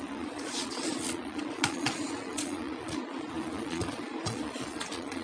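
Close-miked eating sounds: soft, wet chewing of butter naan dipped in paneer gravy, with scattered mouth clicks and smacks over a steady low hum.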